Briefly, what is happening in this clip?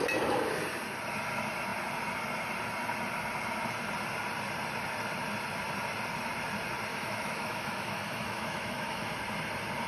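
Glass electric kettle heating water, a steady rushing hiss.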